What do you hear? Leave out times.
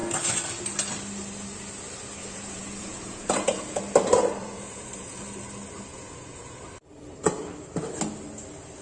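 Steel spatula stirring and scraping through frying vegetables in a metal kadhai, with irregular clinks of metal on metal over a steady sizzle.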